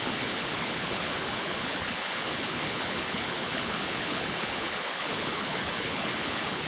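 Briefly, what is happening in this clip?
Steady rush of a mountain stream cascading down over rocks.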